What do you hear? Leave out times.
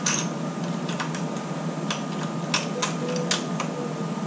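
Scattered light clicks and rustles from hands handling the electric motorbike's cable bundle at the handlebar, over a faint steady hum.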